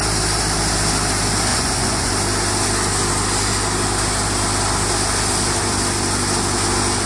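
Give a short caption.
Tractor engine and the PTO-driven thresher it powers running steadily at working speed while dry crop plants are fed into the threshing drum. The sound holds steady and loud, with no pause or change.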